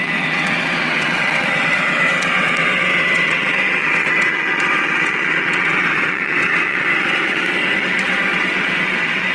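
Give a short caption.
Lionel O-gauge model freight train rolling past on the layout track: a steady hum and rumble of the cars' wheels on the rails.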